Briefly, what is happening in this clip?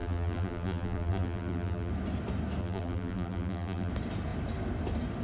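Rajdhani Express passenger coaches rolling past: a steady rumble of wheels on rails with many sharp clicks as the wheels cross rail joints.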